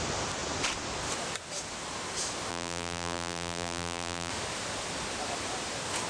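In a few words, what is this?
waterfall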